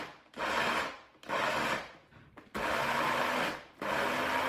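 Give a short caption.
Girmi electric mini chopper run in pulses, its blades grinding walnuts and garlic cloves: six bursts, the first three short and the later three longer.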